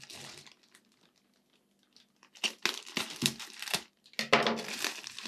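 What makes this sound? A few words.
plastic wrapping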